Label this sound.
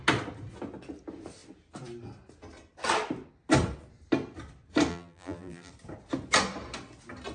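pry bar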